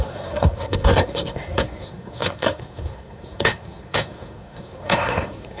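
Plastic display bezel of an MSI GL62 laptop being pressed into place by hand, its clips snapping into the lid with a series of sharp, irregularly spaced clicks.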